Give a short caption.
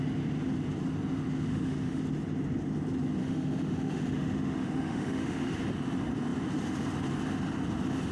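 A Claas Lexion 670 combine harvester running under load while cutting spring barley: a steady drone of engine and threshing machinery that grows gradually louder as it comes closer.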